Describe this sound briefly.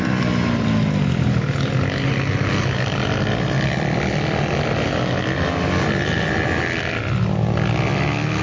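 Several small youth dirt bike engines racing at once, their pitch rising and falling continuously as they rev up and back off.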